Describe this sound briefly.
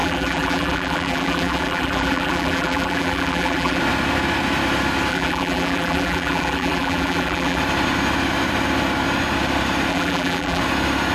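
Plasser & Theurer APT 1500 RA rail-mounted flash-butt welding machine running steadily at the rail with its engine and machinery.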